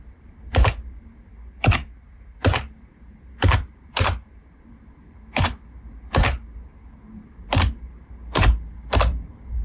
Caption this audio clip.
Sound effects > Other mechanisms, engines, machines
The sound of slow typing on a membrane keyboard. Recorded with an iPhone 13.
computer, keyboard, typing, key, keystroke, type, tapping, PC, press